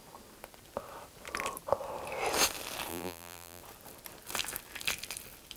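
Close-miked biting and chewing of a sugar-coated, deep-fried Korean hot dog covered in spicy sauce. The fried coating crunches, loudest about two to three seconds in, with wet mouth clicks around it.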